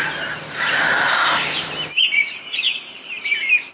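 A soft rushing hiss that swells and then cuts off suddenly about two seconds in, followed by faint birds chirping in short repeated calls.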